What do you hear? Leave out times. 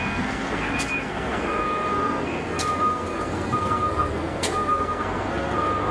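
Heavy diesel snow-clearing machinery running: a motor grader's engine rising in pitch as it revs.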